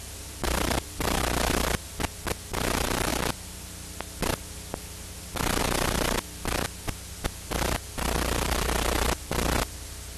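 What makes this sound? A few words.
tape static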